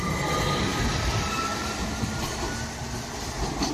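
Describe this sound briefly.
Tvärbanan light-rail tram pulling away from the platform and accelerating. Its wheels rumble on the rails under a motor whine that rises steadily in pitch.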